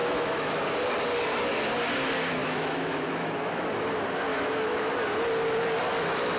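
Super stock race cars running around a dirt oval, several engines sounding together in a steady, dense din whose pitch wavers up and down as they throttle through the turns.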